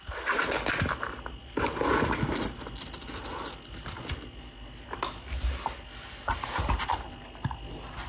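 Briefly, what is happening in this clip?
Cardboard tissue box rustling and scraping on a hard floor as guinea pigs push into it and hands pull at one of them.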